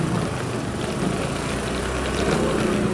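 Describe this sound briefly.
A vehicle engine running at a steady pitch under general street noise.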